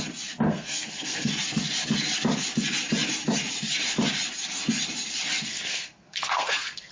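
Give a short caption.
A steel blade stroked back and forth on a wet natural Japanese whetstone.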